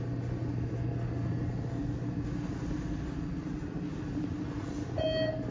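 ThyssenKrupp Signa4 elevator car running, with a steady low hum. Near the end the car's chime sounds once, short and clear.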